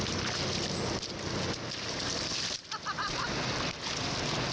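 Children's bare feet splashing and slapping in shallow rain puddles on asphalt over a steady rushing noise, with a few short squeaky cries about three seconds in.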